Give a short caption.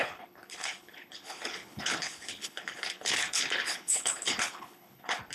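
A large dog moving about and rolling on a rug, making irregular bursts of rustling and clinking with short quiet gaps, over a faint steady hum.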